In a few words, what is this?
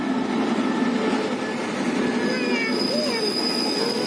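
passenger train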